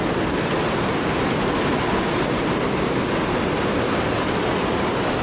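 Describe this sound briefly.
Whitewater of a mountain stream cascading through a narrow rock gorge just below, a loud, steady rushing noise that never lets up.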